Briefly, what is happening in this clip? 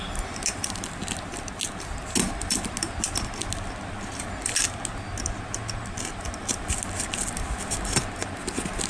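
Scissors snipping and scraping along the packing tape of a small cardboard parcel, in scattered sharp clicks as the tape is cut open.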